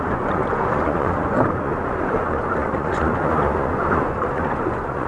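Wind buffeting the microphone and water sloshing against a small boat's hull, steady throughout, over a low steady hum.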